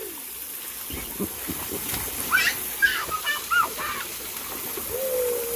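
Children squealing and calling out in short, wordless, pitch-bending cries, with water splashing in an inflatable pool and a hose spraying into it.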